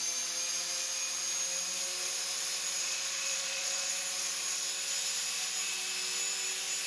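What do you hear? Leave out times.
Small electric RC helicopter hovering: a steady whine from its motor and gears over the whoosh of the rotor blades, with the pitch drifting gently up and down as the throttle is held and adjusted.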